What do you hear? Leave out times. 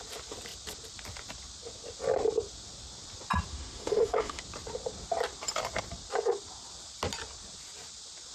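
Irregular knocks, taps and light rattles of an old wooden shoe shine box being handled: turned on a turntable, its lid lifted and shoe brushes set down on the table.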